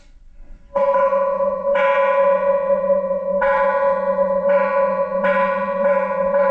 구륭사 절에서...우연히, 스님은 종을 연주 하는 것이 들였다...by chance I was present when a monk intoned the small hanging bell within the temple at Gooreung-sa...